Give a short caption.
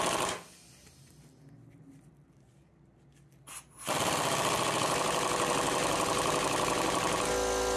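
Impact wrench hammering on a puller's centre screw to force a stuck bearing race off a wheel hub.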